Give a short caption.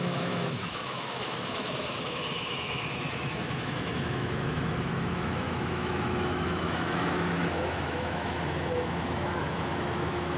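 Light pro stock pulling tractor's turbocharged diesel engine, running at full throttle under load while it drags the weight-transfer sled.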